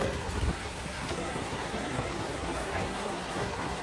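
Shallow mountain stream rushing over rocks in a steady wash of water noise, with a few low rumbles near the start.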